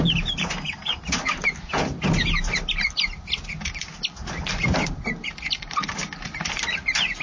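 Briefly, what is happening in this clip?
Young pullets clucking and peeping close by, with quick, irregular taps of beaks pecking pellet feed from a galvanized metal feeder pan.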